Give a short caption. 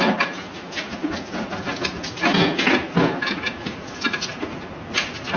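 Metal tools and car parts clinking and clanking in short clusters, some strikes ringing briefly.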